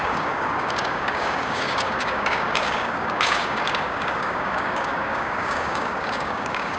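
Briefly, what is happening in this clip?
Inline hockey game noise: skate wheels rolling across the rink floor in a steady rushing sound, with scattered sharp clacks of sticks and the puck.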